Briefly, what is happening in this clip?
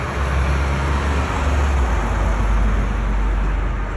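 City street traffic.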